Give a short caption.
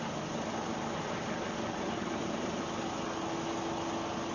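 Steady street noise with the low hum of an idling engine.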